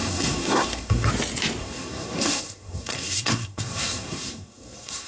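Rustling and irregular taps and clicks as hands handle folded wool suiting cloth and its card hang tag, with one sharp click about one and a half seconds in.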